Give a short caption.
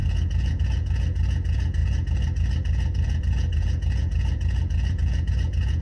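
1978 GMC K25's 383 stroker V8 idling steadily, its exhaust pulses even, through long-tube headers, an X-pipe and single-chamber mufflers, heard from beneath the truck. The engine is still cold after a start at about 30 degrees.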